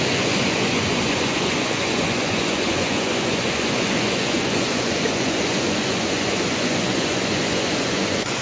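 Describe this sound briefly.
Stream water cascading over and between boulders in a small waterfall: a steady rushing noise.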